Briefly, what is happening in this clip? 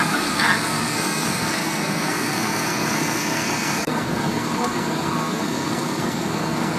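Fire truck engines running steadily at a fire scene.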